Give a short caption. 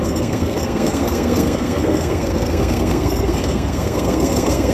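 Railway platform ambience with a train's engine running.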